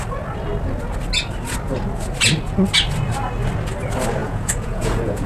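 A few sharp clicks and taps, the loudest two close together about halfway through, over faint background voices.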